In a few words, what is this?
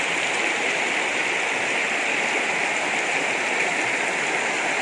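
river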